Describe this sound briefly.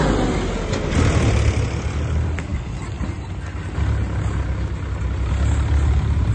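Diesel engines of a Powertrac Euro 47 tractor and a JCB 3DX backhoe loader running under load as the tractor drags a sand-loaded trailer through mud.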